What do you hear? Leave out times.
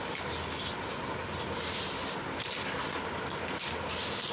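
Chart paper rustling and sliding as hands press and smooth a folded, glued greeting card, with a few short, light clicks.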